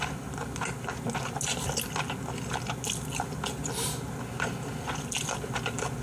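Close-miked eating of naengmyeon cold noodles: quiet wet chewing with many small mouth clicks, and a few short slurps as the noodles are drawn in.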